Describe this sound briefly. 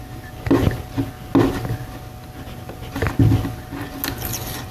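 Hands handling a wooden popper lure and blue masking tape on a workbench.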